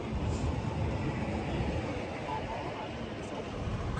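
Steady rumble of wind and road noise from riding in a moving open-sided passenger cart, with air buffeting the microphone.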